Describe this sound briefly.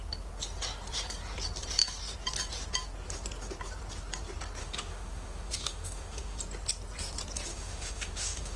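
Wooden chopsticks clicking and scraping irregularly against a ceramic plate as food is picked up, with close-miked chewing, over a steady low hum.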